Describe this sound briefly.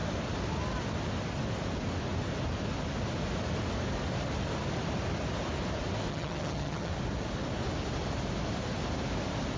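Niagara River rapids: the loud, steady rush of whitewater over rocks, unchanging throughout.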